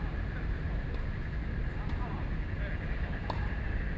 Central Park, Kaohsiung City - Tennis sounds
Frogs sound, Tennis sounds
Kaohsiung City, Taiwan, May 2014